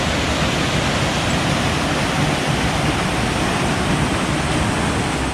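The Sinks waterfall on the Little River, its water rushing steadily. The falls are running much lower than normal because of a drought.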